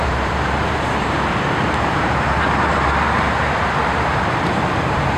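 Steady outdoor background noise: an even hiss with a low rumble underneath, with no distinct sounds standing out.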